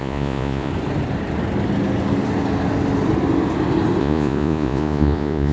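Heavy truck engine noise: a steady low rumble, with a humming drone that swells from about one and a half seconds in and fades near the end.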